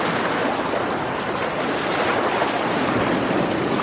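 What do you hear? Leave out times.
Sea surf washing onto a beach.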